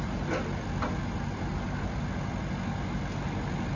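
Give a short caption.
Grey Ferguson (TEF20) tractor's four-cylinder diesel engine idling steadily with the tractor standing still.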